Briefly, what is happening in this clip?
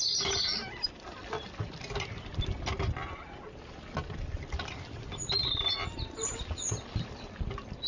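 Water from a miniature hand pump pattering and splashing into a small pond, with irregular clicks from the pump, and short high bird chirps at intervals.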